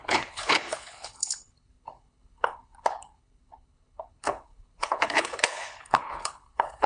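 Needle-nose pliers working at a mounting clip on the high-beam reflector bracket inside a headlight housing: bursts of scraping and rubbing with scattered sharp clicks, the loudest click about six seconds in.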